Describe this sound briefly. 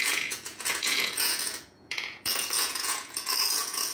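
Glass marbles clicking and clattering as they are dropped one by one into the pits of a wooden mancala board and knock against the marbles already there. The clicks come in quick runs.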